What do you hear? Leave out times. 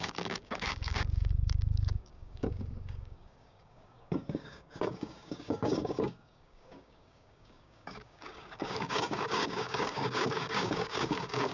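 A knife cuts into a head of white cabbage on a wooden cutting board in separate strokes.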